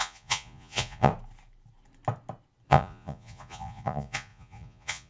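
Hardened, perished rubber turntable mat cracking and snapping as it is broken off the platter by hand: about a dozen sharp, irregular snaps. The rubber has gone so hard with age that it cracks instead of stretching.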